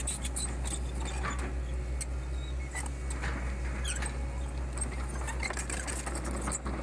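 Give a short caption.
Heavy earthmoving machine's engine running steadily, with scattered squeaks and clicks over the low hum.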